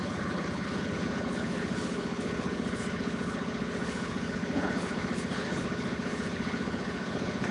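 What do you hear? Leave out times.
Royal Enfield Himalayan 450's single-cylinder engine running steadily on a workshop lift, its rear wheel raised, with a few light clicks.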